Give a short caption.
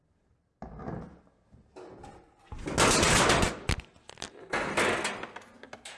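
Painted sheet-steel roofing panels being handled and flexed, with rattling and clattering of thin metal, picked up by a clip-on microphone lying on the sheet.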